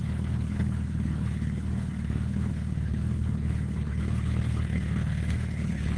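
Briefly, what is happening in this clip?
2014 Suzuki Hayabusa's inline-four engine idling steadily through a Coffman's aftermarket exhaust.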